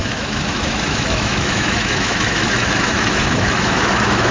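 1909 Ford Model T's four-cylinder engine running as the car drives past, growing louder as it comes closer.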